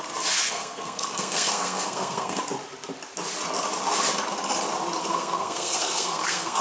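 Small electric hobby motor running steadily on three AAA batteries, which the builder says is less power than it needs, driving a toy three-wheeler's rear CD wheel through a rubber-band belt. It dips briefly about two and a half seconds in, with short noisy swishes every second or so on top.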